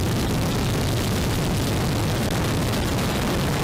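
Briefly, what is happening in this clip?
Yamaha R3 motorcycle's parallel-twin engine running steadily at highway speed, mixed with loud wind rush on the microphone.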